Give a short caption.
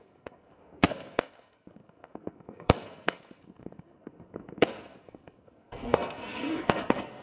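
Fireworks rockets going off.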